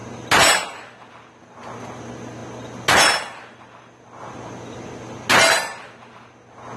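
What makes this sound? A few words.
pistol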